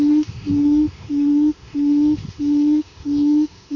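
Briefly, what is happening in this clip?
Buttonquail lure call played back on a loop.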